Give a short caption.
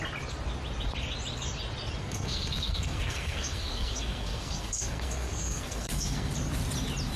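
Small birds chirping and calling in quick, repeated short notes, over a steady low rumble.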